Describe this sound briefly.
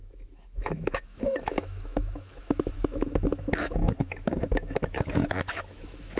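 Sea water sloshing and gurgling in the shallows, heard through an underwater camera housing just below the surface, with many irregular clicks and knocks and a steady low rumble.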